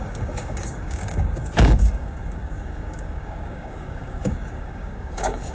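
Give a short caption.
Low steady rumble of a running car heard from inside the cabin, with scattered knocks and handling sounds.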